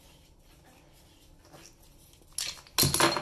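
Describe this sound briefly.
Metal clinks and clatter from handling a chrome toilet supply tube and a tube bender, in four separate bursts with quiet between.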